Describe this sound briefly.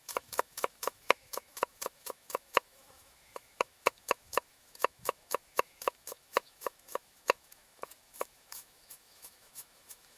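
Broad-bladed knife chopping garlic cloves on a thick round wooden chopping board.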